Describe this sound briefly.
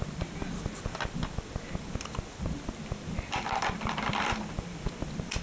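Drawing markers being handled.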